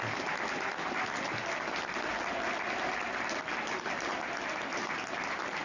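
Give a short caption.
Large football crowd applauding in the stands: dense, steady clapping from many hands, with voices mixed in.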